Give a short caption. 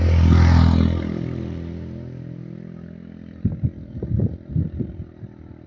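A motor vehicle passing close by.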